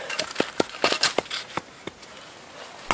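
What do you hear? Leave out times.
An axe splitting short pieces of dry wood on a chopping log for fire-starting kindling.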